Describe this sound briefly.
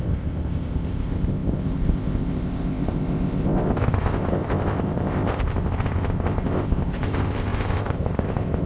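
Wind rushing over the microphone while riding in the open along a road, with vehicle engine and road noise underneath.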